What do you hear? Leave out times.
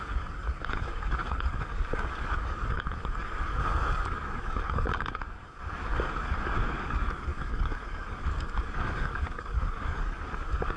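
Salsa Bucksaw fatbike descending a dirt singletrack: constant wind buffeting on the microphone over tyre rumble, with frequent short rattles and knocks as the bike rides over bumps.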